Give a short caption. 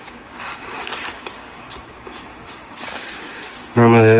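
Knife working on a lynx hide over a fleshing board: quiet scraping and small clicks as the hide is cut and handled around the head and ears.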